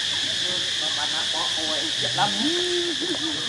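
Steady high-pitched insect chorus of cicadas or crickets, with a single sharp click a little before the end.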